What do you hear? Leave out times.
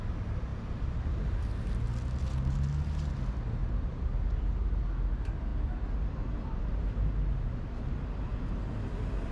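City street ambience: a steady low rumble of road traffic.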